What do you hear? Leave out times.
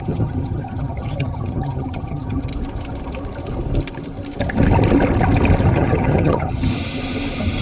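Scuba diver breathing through a regulator underwater.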